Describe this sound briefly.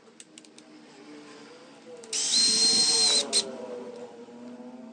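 Cordless drill boring holes in a PVC pipe: a series of short spin-ups and bursts of drilling.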